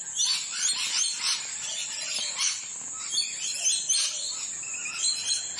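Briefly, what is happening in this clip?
Birds chirping in a rapid run of short, high calls.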